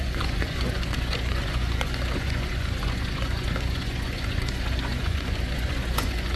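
Rain falling, with many scattered small ticks of drops, over a steady low rumble.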